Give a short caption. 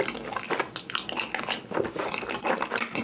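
A person biting into and chewing pizza topped with cheese sauce: a dense run of mouth clicks and smacks, broken by a few brief pauses.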